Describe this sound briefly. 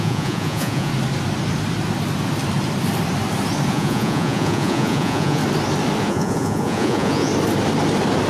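A motor vehicle's engine running steadily as a low hum outdoors.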